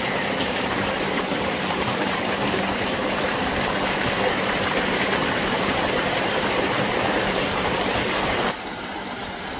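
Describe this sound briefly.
Water gushing steadily from a well outlet into a concrete channel, with water sloshing in an aluminium basin as meat is washed and the washing water poured out, over a steady low hum.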